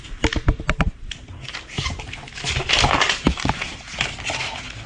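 Origami paper being folded by hand: a sheet rustling and crinkling as it is creased, with several sharp taps of fingers pressing the folds flat on a wooden floor, clustered about half a second in and again around three seconds in.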